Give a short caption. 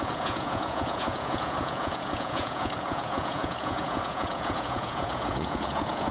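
1936 Austral N type 1.5 hp single-cylinder petrol stationary engine running steadily with an even, regular beat, running well.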